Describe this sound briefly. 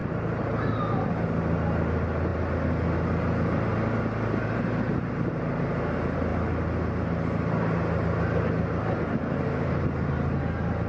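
Narrowboat engine running steadily as the boat cruises along the canal: an even low hum over a steady hiss.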